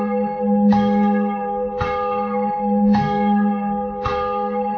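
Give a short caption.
A ring of six church bells, tenor 9 cwt in A♭, rung full-circle and heard close up from inside the bell chamber: a steady, unbroken run of loud strikes, each bell ringing on into the next so that the notes overlap in a continuous hum.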